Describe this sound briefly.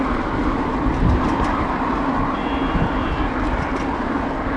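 Wind and road noise from riding a bicycle: a steady rushing noise, with uneven low rumbles of wind hitting the microphone and the tyres rolling on pavement.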